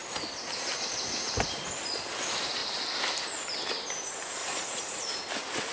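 Songbirds singing nearby in short, high whistled phrases and a trill, over faint rustling of a t-shirt being rolled up by hand, with a couple of light knocks about one and three seconds in.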